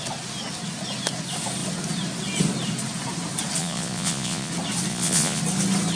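Animal calls: many short, high chirps, each falling in pitch. Beneath them is a low steady sound that grows louder near the end.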